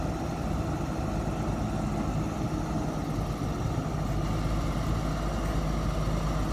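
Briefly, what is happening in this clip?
Diesel engine of a 2006 International 4300 truck running steadily, powering the Manitex SX57 sign crane while its boom is raised.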